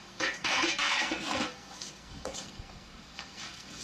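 Metal clattering of canning gear against an enamel canning pot: a loud spell of clanking starting about half a second in and lasting about a second, then a few lighter clicks as a jar is handled with a jar lifter.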